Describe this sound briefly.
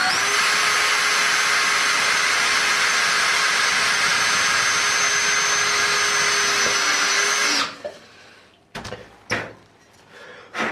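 DeWalt cordless drill driving a self-drilling screw into a steel square tube.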